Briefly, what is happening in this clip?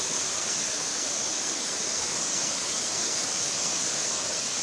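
Floodwater in a swollen river rushing steadily, one even rush of water with no breaks.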